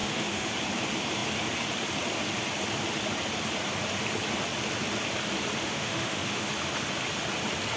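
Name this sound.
stream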